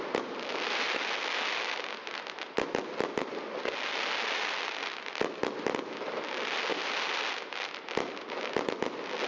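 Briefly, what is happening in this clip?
Fireworks going off: many sharp bangs and crackles.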